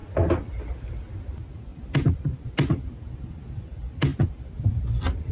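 About five faint, sharp clicks spaced a second or so apart, from a laptop being operated by keys and touchpad.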